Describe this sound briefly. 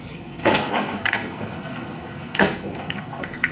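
A small hand pick clicking and scraping inside the plastic housing of a motorcycle fuel pump assembly, in scattered light clicks with a few sharper taps.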